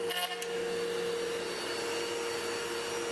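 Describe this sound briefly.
Table-mounted router running steadily while its cutter routes a control cavity into the back of a solid guitar body, guided by a template.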